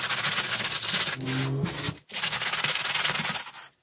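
A brush scrubbing the foamy toothpaste-and-water lather into a sneaker's mesh upper in rapid back-and-forth strokes, with a brief break about two seconds in; the scrubbing stops just before the end.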